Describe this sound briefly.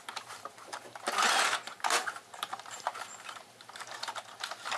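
Domestic electric sewing machine stitching in short bursts.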